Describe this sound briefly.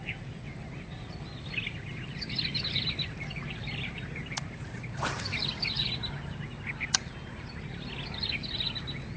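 Several birds chirping and calling on and off.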